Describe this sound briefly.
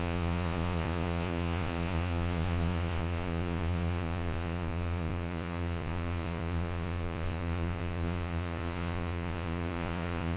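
Aprilia Pegaso 650 Cube motorcycle's single-cylinder engine running at road speed under a steady, loud rush of noise, with its pitch shifting slightly.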